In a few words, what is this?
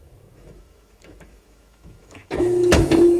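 paper cutter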